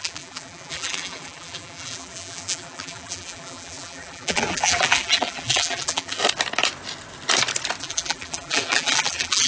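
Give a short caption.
Trading-card packaging being torn open by hand: a cardboard box and foil card packs, the foil ripping and crinkling in irregular bursts.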